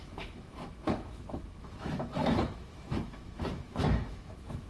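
Irregular knocks and clicks as the window glass and its regulator clamp are shifted by hand inside a car door, with the sharpest knock about four seconds in.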